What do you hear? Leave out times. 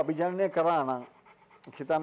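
Only speech: a man talking, in phrases with short pauses.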